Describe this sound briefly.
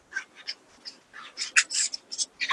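A cardboard picture book being handled: scattered small clicks and paper rustles from its pages or flaps.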